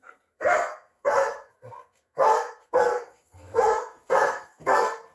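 German Shepherd barking, about eight loud barks in quick succession starting about half a second in.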